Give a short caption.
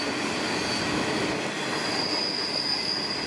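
Long freight train of grain hopper wagons rolling past: a steady rumble and clatter of wheels on rail.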